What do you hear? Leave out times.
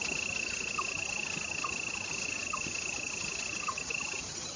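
Insect chorus.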